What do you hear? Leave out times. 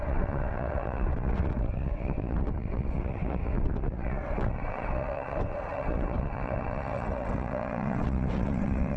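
Heavy wind buffeting the microphone over a Yaesu transceiver's receiver audio.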